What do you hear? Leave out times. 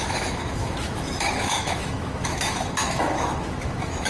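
Packing a cardboard carton with stacked ceramic bowls: irregular clatters, knocks and scrapes of the bowls against each other and the box, with cardboard flaps rustling and creaking, over a steady low hum.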